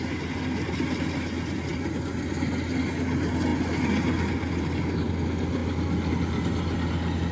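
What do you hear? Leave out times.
Kubota rice combine harvester working through standing rice, its engine running at a steady working speed with a constant low drone.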